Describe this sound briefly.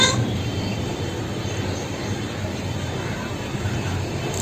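A domestic cat meowing.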